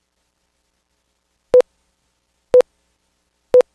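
Countdown leader beeps on a programme segment slate: three short, identical, pitched beeps exactly one second apart, starting a little under two seconds in.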